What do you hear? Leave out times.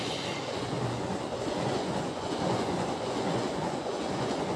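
A level-crossing warning alarm rings in an alternating two-note pattern.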